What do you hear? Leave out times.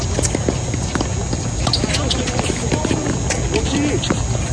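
Tennis ball struck by rackets and bouncing on a hard court during a doubles rally: sharp, hollow pocks at irregular intervals.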